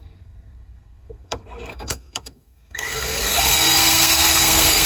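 A few light clicks, then about three seconds in a Milwaukee cordless drill starts up. Its pitch rises quickly before it runs steady, drilling into the truck's dash panel.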